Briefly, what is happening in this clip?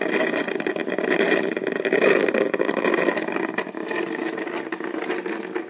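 Small drip coffee maker brewing: water boiling and gurgling up through the machine in a steady bubbling sputter.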